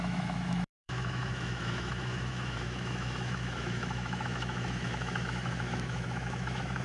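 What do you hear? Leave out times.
Diesel engine of earthmoving equipment running steadily.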